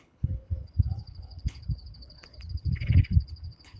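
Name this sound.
insect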